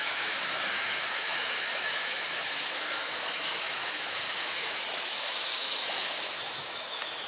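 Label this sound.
woman's voice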